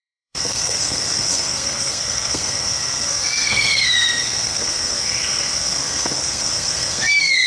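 Nature sound bed: a steady high insect drone, with a bird of prey screaming twice. Each scream is a falling cry under a second long, and the second is louder.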